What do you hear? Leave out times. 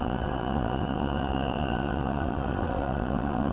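Dubai Metro train running between stations, heard from inside the carriage: a steady rumble of wheels on the rails with a faint high whine above it.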